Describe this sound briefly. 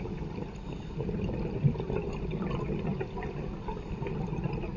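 Scuba diver breathing through a regulator underwater.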